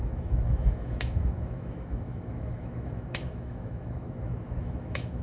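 Hand pruning shears snipping through vine stems three times, sharp single clicks about two seconds apart, over a steady low rumble.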